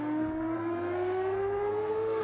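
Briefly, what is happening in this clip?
Kawasaki Ninja ZX-10R's inline-four engine accelerating hard.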